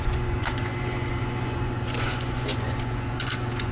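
A few scattered faint clicks and handling noises from a small screwdriver tightening a 6-32 hard-drive screw into a 3D-printed plastic drive mount, over a steady low hum.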